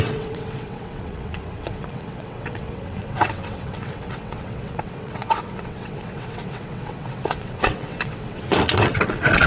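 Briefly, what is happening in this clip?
Sandpaper rubbed by hand over a rusty metal bicycle part in quick, regular back-and-forth strokes, after a quieter stretch of light clicks and knocks from metal parts being handled.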